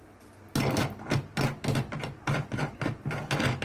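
Steel carriage bolt being screwed by hand into the threaded die station of a reloading press, metal threads grating. It starts about a second in as a quick, irregular run of clicks and rasps, about three or four a second.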